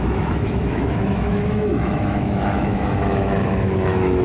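Piper J-3 Cub's light-aircraft engine and propeller running under power as the plane pulls up steeply into a loop. The engine note sags slightly in pitch in the second half as it climbs.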